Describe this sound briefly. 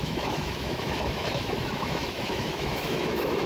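Train running at speed, heard from on board.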